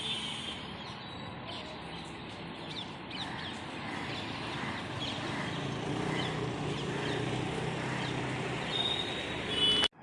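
Street traffic ambience: motorcycle and scooter engines running, with the low engine sound building up past the middle and short high chirps over it. The sound cuts off abruptly about nine and a half seconds in, then resumes as quieter outdoor ambience.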